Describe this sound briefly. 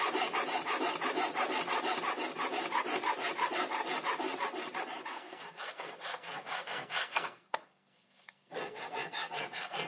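Hand filing of silver with a long flat steel file.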